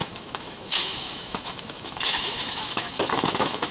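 Plastic harvest tarp under an apricot tree crackling and taking scattered sharp knocks, with louder hits about a second in and just past two seconds, and a quick run of knocks near the end.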